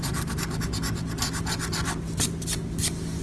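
A coin scratching the coating off a scratch-off lottery ticket in rapid, faint back-and-forth strokes. The steady scratching stops about two seconds in, and a few last strokes follow.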